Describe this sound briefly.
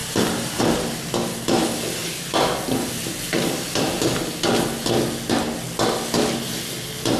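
Fried chicken lollipops and capsicum being stir-fried in sauce in a kadai.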